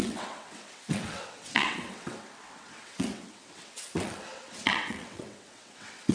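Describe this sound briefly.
A person doing burpees on a hardwood floor.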